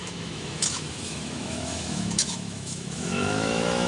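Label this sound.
vehicle engine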